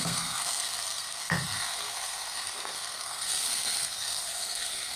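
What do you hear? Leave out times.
Stuffed tinda and masala sizzling in a wok as a wooden spatula stirs them, with several knocks of the spatula against the pan.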